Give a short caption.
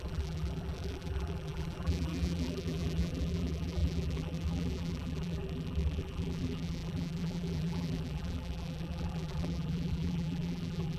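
Cessna light aircraft's piston engine and propeller in cruise, a steady low drone with a hiss of rushing air, heard inside the cabin.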